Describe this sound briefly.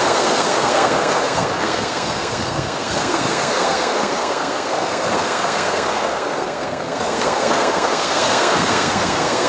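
Black Sea surf.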